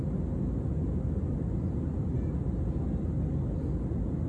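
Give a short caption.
Steady low rumble of an airliner's jet engines and rushing air, heard inside the passenger cabin during the climb after takeoff.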